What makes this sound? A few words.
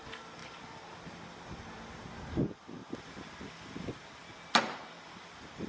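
car boot lid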